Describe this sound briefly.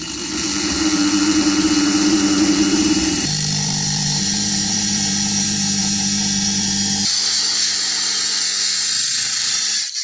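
A small electric power tool running steadily over a high hiss.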